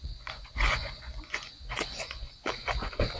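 Irregular crunching and rustling as dry soil, leaf mulch and the plastic sack of a potted turmeric plant are handled and dug into, in a string of sharp crackles. A steady high-pitched drone runs underneath.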